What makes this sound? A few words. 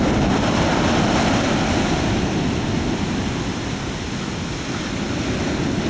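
ocean waves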